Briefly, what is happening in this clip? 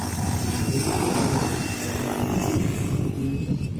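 Specter NME radio-controlled model helicopter flying.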